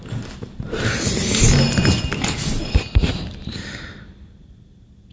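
Small hands rustling and crinkling the wrapper of a chocolate surprise egg as it is opened, with two short soft knocks about three seconds in before the rustling fades.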